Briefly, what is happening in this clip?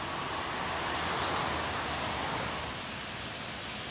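Motorway traffic on a wet road: a steady hiss of tyres on standing water, swelling as lorries and cars pass.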